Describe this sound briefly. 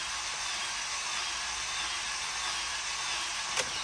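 Starter motor cranking the 2006 Acura RSX's four-cylinder engine over steadily for a compression test, without it starting.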